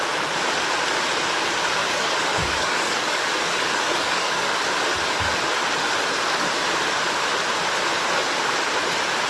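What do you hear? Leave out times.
A stream running steadily.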